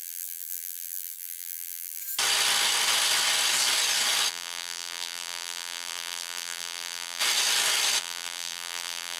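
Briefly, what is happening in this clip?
Abrasive power tool working the steel head of a hammer, in edited stretches: a steady hum with hiss.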